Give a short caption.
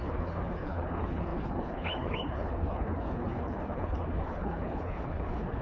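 Small birds chirping a few times in short pairs and triples over a steady low rumble.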